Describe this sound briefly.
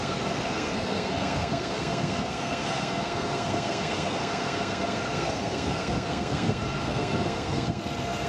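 Jet airliner engines running steadily: a continuous rumble with a steady high whine over it.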